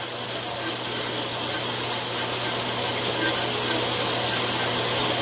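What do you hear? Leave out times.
Horizontal metal-cutting band saw running, its blade cutting through 6061 aluminum bar stock: a steady motor hum under a hissing cut.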